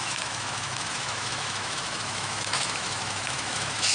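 Car engine idling steadily as a low hum, under a faint crackling noise, with a short burst of hiss about four seconds in.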